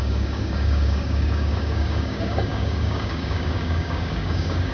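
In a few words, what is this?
car engine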